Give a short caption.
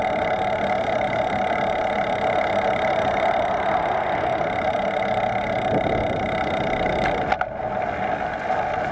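Steady rushing road and wind noise of a bicycle being ridden at speed, heard from a camera mounted on the bike.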